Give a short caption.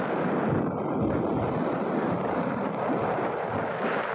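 Steady noise of a vehicle travelling along a paved road, with engine and road noise blended into an even rush.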